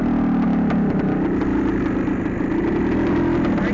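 Two-stroke dirt bike engine running at a steady, fairly even speed while under way, its pitch rising slightly near the end.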